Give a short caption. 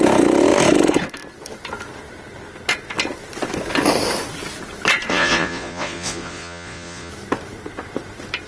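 Yamaha dirt bike engine running and revving up and down while riding.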